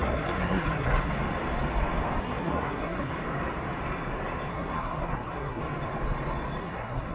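Steady low rumble and noise of a train on the move, slowly fading.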